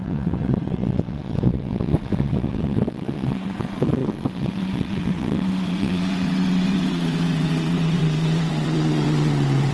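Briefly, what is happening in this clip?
Toyota Land Cruiser HDJ100's straight-six turbo diesel on an open exhaust, working hard under load up a sand dune. Its note holds steady.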